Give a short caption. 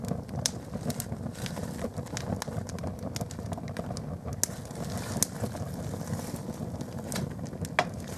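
Open fire burning a canvas-and-rubber plimsoll on a fireplace grate: a steady low noise of the flames with frequent sharp crackles and pops.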